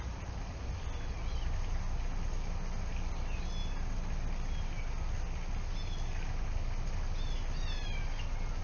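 A kitten meowing several times, high calls that fall in pitch, the longest drawn out near the end, over a steady low rumble.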